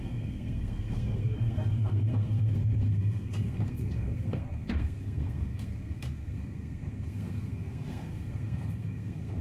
Ansage im Berninaexpress, Fahrt Tirano nach Berninapass, Weltkulturerbe